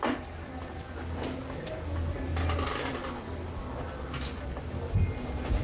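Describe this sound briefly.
A small glue brush rubbing glue into a crack in the wooden top of an old violin.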